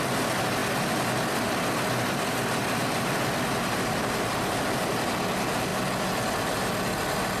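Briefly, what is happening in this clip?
Several large farm tractors' diesel engines idling together in a steady, continuous rumble.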